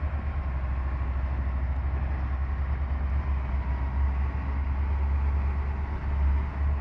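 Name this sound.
bulldozer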